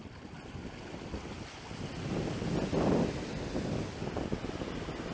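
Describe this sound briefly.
Ocean surf washing up the beach and swirling around wading bare feet.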